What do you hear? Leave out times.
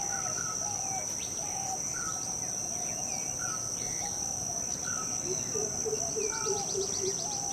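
Tropical rainforest ambience: a steady high-pitched insect drone.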